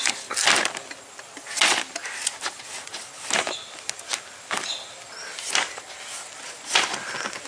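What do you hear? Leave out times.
Large knife paring the skin off a green papaya.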